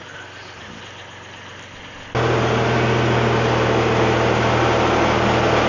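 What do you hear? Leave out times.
A faint, steady engine idle.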